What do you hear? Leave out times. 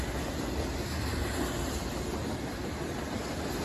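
Double-stack intermodal freight train's container well cars rolling past on the rails, a steady rumble.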